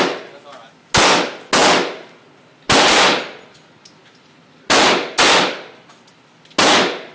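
Glock 19 9mm pistol fired shot by shot, about seven sharp, loud reports at uneven intervals of half a second to two seconds. Each shot rings out in a long echo off the walls of the indoor range.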